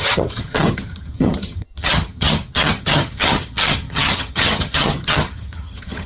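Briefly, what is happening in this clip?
Flatbread dough being stamped with a docking tool on a floured wooden board.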